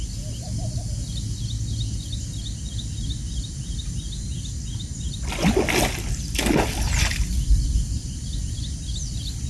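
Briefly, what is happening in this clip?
A hooked mrigal carp thrashing and splashing at the water's surface as it is played in on a fishing line.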